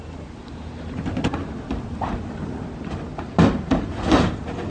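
Plastic roof cargo box being unlatched and its lid opened: light clicks, a sharp clack about three seconds in, a few more knocks, then a longer, louder noise near the end as the lid comes up.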